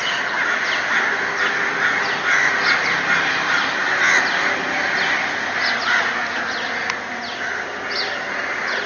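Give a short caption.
Crows cawing, many calls overlapping in a continuous chorus.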